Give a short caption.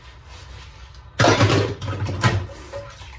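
Dishes and cutlery clattering during hand washing-up at a kitchen sink and plastic dish drainer.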